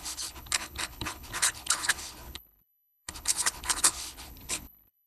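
Fountain pen nib scratching across paper as a cursive signature is written, faint, in quick strokes. The writing comes in two runs, with a short pause a little over two seconds in, and stops about a second before the end.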